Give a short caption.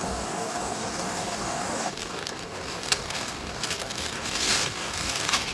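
A portable gas stove burner hissing steadily under a steaming pot.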